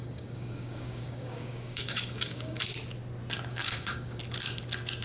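A socket wrench on the nuts that hold the fan guard to the condenser fan motor makes scattered short metallic clicks and rattles, starting about two seconds in. Before that there is only a faint low hum.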